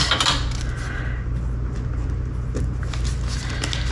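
Laminated cash envelopes in a ring binder being handled and flipped, with a brief rustle and clicks at the start and a couple of faint clicks later, over a steady low hum.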